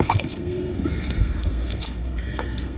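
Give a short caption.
An axe chopping and splitting firewood: a run of sharp, irregular chops and cracks of wood splitting apart.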